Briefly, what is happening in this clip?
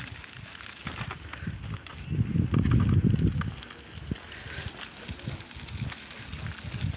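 Pushchair wheels rolling over wet asphalt and a gritty dirt path: a steady hiss with many small crackling clicks.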